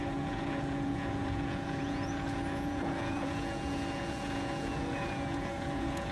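Samsung SCX-4321 laser printer starting up with a click, then its motor and gear train running with a steady hum as it warms up.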